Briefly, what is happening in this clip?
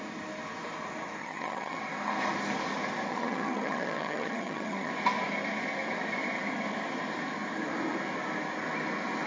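Steady rushing background noise.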